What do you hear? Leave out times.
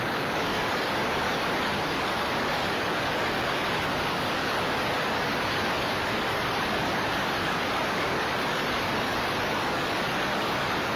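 Loud, steady rushing of airflow over a camera mounted on the tailplane of a Eurostar light aircraft in flight, with the aircraft's engine and propeller blended into the noise.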